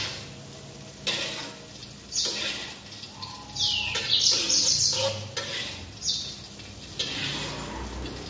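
Hot oil sizzling in a wok as fried green beans are scooped out, with a metal spatula scraping and knocking against the pan a few times. Birds chirp now and then in the background.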